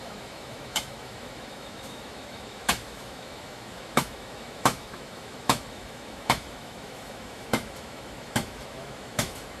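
Hand-tool strikes: nine sharp knocks at uneven intervals, mostly about a second apart and closer together in the middle, over a steady background hiss.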